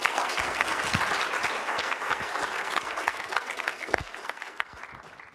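Lecture-hall audience applauding: many hands clapping densely, dying away near the end.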